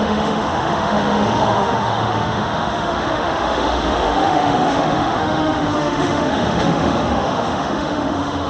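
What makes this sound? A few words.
road traffic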